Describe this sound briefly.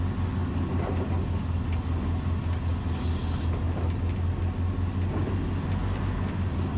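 A semi-truck's diesel engine running with a deep, pulsing rumble as the rig creeps along pulling an empty flatbed trailer.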